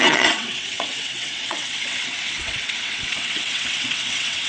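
Hot cooking oil sizzling steadily in a kadai, with a short louder burst of sizzle at the very start and a few faint clicks of a utensil.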